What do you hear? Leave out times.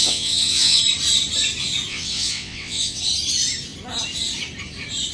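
A group of caged finches, fawn cherry finches among them, chirping and twittering in a dense high-pitched chatter.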